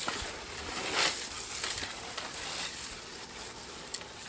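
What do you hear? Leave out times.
Concrete mix being worked with a mixing hoe in a plastic wheelbarrow.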